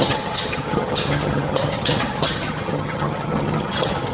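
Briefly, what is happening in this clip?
A milk-powder can packaging line running: a steady machine hum under frequent sharp metallic clicks and clanks from tin cans knocking on the conveyor and from pneumatic parts.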